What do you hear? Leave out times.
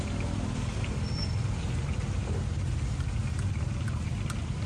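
Batter-coated bananas deep-frying in a wok of hot oil.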